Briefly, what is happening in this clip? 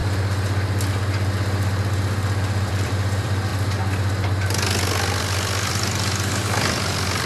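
Large trailer-mounted wood chipper running at full speed with the crane tractor feeding it: a steady, loud engine drone with a low hum, under the noise of logs being chipped.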